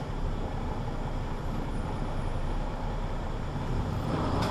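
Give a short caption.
Mercedes-Benz Citaro C2 city bus with a Voith automatic gearbox driving along, heard from inside.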